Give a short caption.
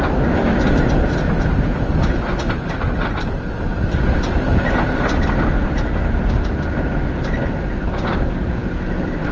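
Land Rover Defender 90 Td5's five-cylinder turbodiesel running as it drives over a rough, stony dirt track, with frequent knocks and rattles from the body and suspension over the ruts.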